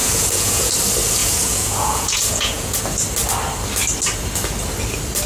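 Mustard seeds and spices sputtering in hot oil: scattered sharp pops and crackles, a few a second, starting about one and a half seconds in over a faint hiss.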